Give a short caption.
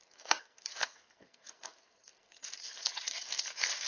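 A trading card pack wrapper being torn open and handled: a few sharp rips and clicks.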